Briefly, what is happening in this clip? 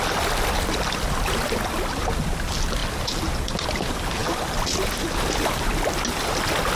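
Small lake waves lapping and trickling against a rocky shore, with scattered sharp clicks and crackles from a driftwood campfire.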